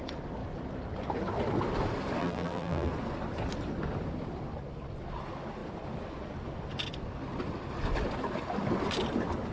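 Wind buffeting the microphone over surf washing on the shore, with a few sharp clicks scattered through it.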